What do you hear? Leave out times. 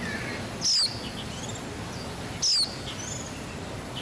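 White-eyes calling.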